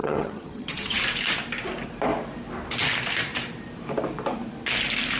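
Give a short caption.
Kitchen handling sounds: a string of knocks and clicks of things and dishes set down on a counter, mixed with short rustling bursts.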